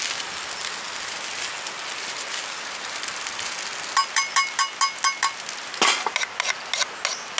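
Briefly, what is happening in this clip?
Scattered light clinks and taps over a steady hiss.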